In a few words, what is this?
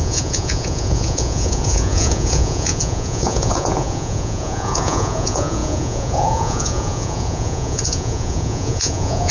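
wall switch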